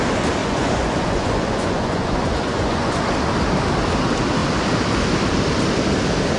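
Ocean surf washing on the shore in a steady, continuous rush.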